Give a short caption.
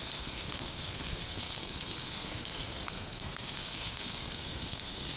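Sausages sizzling on a wire grill grate over a wood campfire: a steady high hiss, broken by four sharp pops.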